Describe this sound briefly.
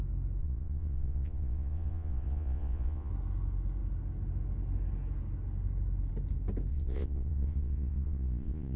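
Steady low engine and road rumble of a car driving slowly in traffic, heard from inside the cabin.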